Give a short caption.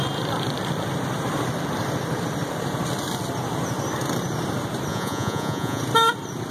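Steady traffic noise of vehicles in the street.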